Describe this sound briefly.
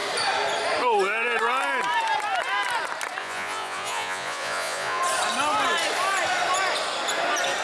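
A basketball game on a hardwood gym court: a basketball bouncing, sneakers squeaking in many short chirps as players cut and stop, and players' and spectators' voices in a large, echoing gym.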